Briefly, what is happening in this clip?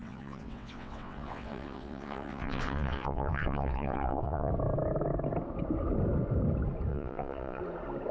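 Sea water lapping and splashing around a GoPro action camera held at the surface.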